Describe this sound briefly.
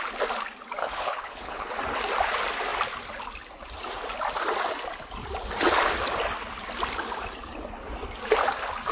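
A calm sea lapping at a pebble shore.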